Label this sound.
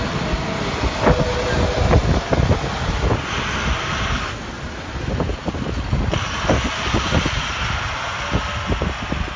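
fire truck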